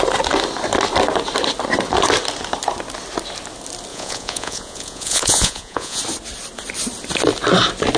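Stiff plastic packaging crinkling and clicking in irregular bursts as hands pull a webcam and its cable from a plastic tray, with a sharp loud crackle about five seconds in.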